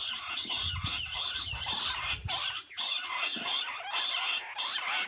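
Bush quails calling: many short, high chirps and whistles overlapping in a continuous chattering chorus, with a few louder calls standing out.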